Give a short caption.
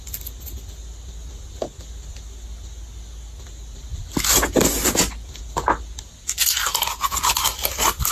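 Hands squishing, poking and stretching glossy store-bought slime, giving sticky clicks, pops and crackling squelches.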